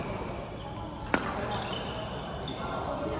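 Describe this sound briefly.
Badminton doubles play in a large echoing hall: scattered sharp cracks of rackets hitting the shuttlecock, with footsteps and shoe squeaks on the court floor, over a steady murmur of voices from the hall.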